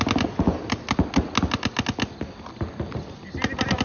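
Paintball markers firing in fast strings of shots, about ten a second. A string at the start gives way to scattered single shots, a short lull, and another fast string near the end.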